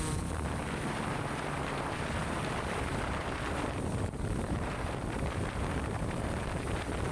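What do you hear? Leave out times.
DJI S800 hexacopter's six rotors running in flight, heard as a loud steady rotor hum with wind buffeting the onboard microphone.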